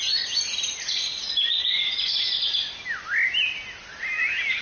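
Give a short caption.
Wild birds singing and chirping. Several overlapping songs make a busy, continuous chorus of quick, high, twittering notes.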